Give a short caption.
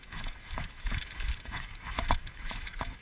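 Mountain bike riding down a dirt singletrack.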